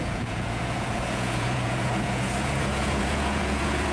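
Diesel engine of a Hino 500 car-carrier truck running steadily as it drives past, a low engine note over tyre and road noise.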